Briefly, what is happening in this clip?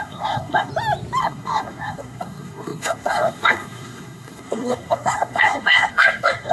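Puppies whining and whimpering.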